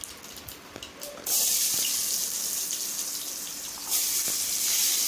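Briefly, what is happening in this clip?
Mustard and cumin seeds crackling in hot oil in a pan, as scattered small pops.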